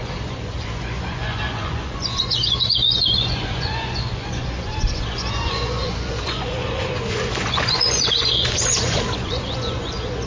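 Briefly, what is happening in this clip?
Songbirds calling in short bursts of high chirping, several times over.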